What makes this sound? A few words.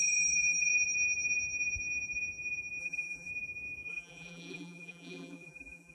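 tingsha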